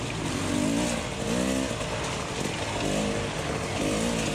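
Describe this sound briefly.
Off-road motorcycle engine ridden hard, its revs rising and falling over and over as the throttle is opened and closed.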